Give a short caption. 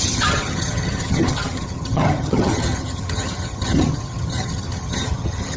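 Electric arc welding on steel floor decking: a steady crackling hiss.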